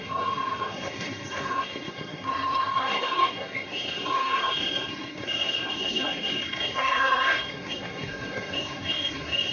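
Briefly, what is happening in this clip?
Busy market crowd chatter.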